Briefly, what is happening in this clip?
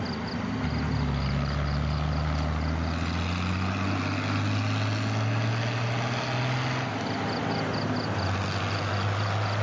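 Fiat 850 tractor's diesel engine running as it pulls a loaded trailer along the road, its pitch shifting up and down a few times. A faint rapid high ticking runs underneath.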